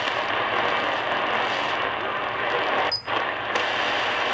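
Shortwave receiver's speaker giving out steady AM static with no station audible. The static cuts out briefly about three seconds in as the radio retunes to a newly keyed frequency, 9265 kHz, a part of the band that is dead at the moment.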